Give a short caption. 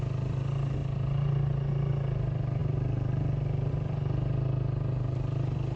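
A vehicle engine running steadily at an even speed, a constant low drone.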